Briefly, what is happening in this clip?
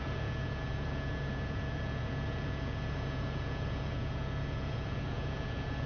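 Helicopter in flight, heard from inside the cabin: a steady, loud low drone of rotor and engine with a constant high whine over it.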